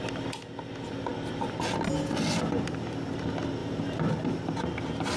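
Handling noise of a small plastic AM radio: scattered clicks, taps and rubbing as it is turned in the hand and its knobs are touched, the sharpest click about two seconds in.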